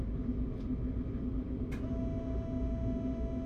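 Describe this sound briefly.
Steady low hum and rumble of a stationary RER B electric train heard from inside its driver's cab.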